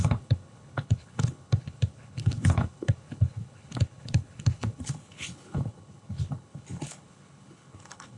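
A stylus tapping and scratching on a tablet screen during handwriting: a run of small, irregular clicks that stops about seven seconds in.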